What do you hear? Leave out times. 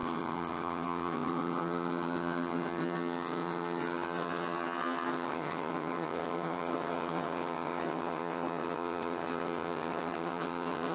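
Yamaha R1/R6 inline-four sportbike engine heard from the rider's seat, mixed with wind noise.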